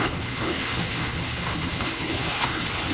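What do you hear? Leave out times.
Metal spoon stirring a skillet of mushroom cream sauce, clinking and scraping against the pan over a steady sizzling hiss.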